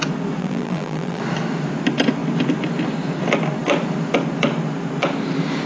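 Several separate sharp clicks and taps of a screwdriver and hands working at a screw in the side of a virtual pinball cabinet.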